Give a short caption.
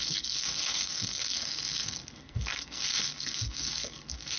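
Plastic cling wrap crinkling and rustling in irregular bursts as crumbly kinako dough wrapped in it is folded and pressed flat under a wooden rolling pin on a wooden board.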